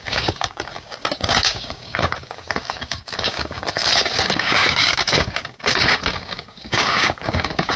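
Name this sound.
packaging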